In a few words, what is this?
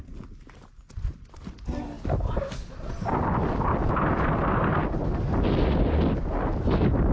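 footsteps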